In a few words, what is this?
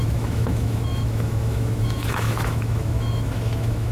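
heart monitor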